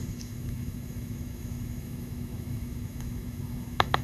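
Hurricane wind blowing: a steady low rumble with a faint steady hum, and a few light clicks just after the start and about four seconds in.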